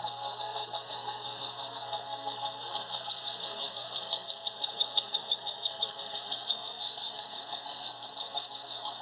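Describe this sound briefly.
Metal lathe running while turning 316L stainless steel pipe: a steady, shrill high-pitched whine over a low hum.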